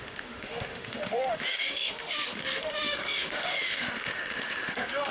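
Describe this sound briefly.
Children's high-pitched voices calling and chattering on an outdoor football pitch, with adult spectators talking in the background.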